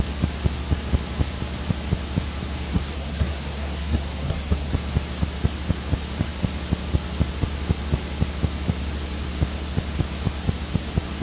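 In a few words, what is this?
electrical hum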